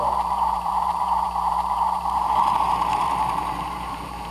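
HO-scale model train running on the layout: a steady engine-like drone with a low electrical hum underneath.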